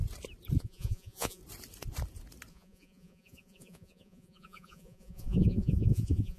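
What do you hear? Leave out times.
Domestic hens clucking in short, scattered calls.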